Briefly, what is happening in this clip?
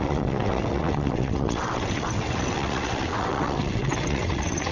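Hardtail mountain bike descending a rough dirt and rock trail, heard from the rider's helmet: a constant dense clatter and rattle of the bike and its tyres over the ground.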